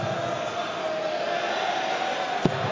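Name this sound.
dart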